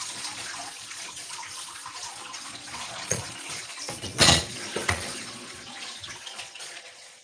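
Tap water running steadily into a kitchen sink as salad leaves are rinsed under it, with a brief louder splash about four seconds in.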